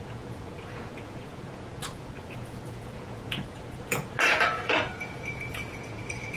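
Scattered clicks and clinks of a metal fork and a drinking glass at a table of food, loudest in a cluster about halfway through as the glass is picked up, followed by a faint high ringing for about two seconds.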